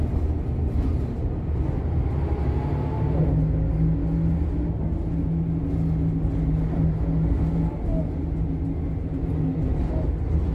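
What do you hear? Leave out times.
Interior of an Ikarus 260 city bus with a ZF gearbox under way: the diesel engine runs with a steady drone while the body and fittings rattle.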